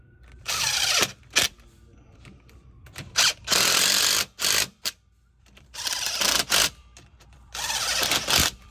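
DeWalt 20V XR cordless impact driver running in four short bursts about two seconds apart, snugging the differential pan bolts on an EZGO TXT rear end. It is set low because the bolts thread into aluminum and could break.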